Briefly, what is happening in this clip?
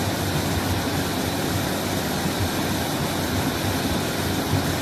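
Steady rush of water from a waterfall and mountain stream.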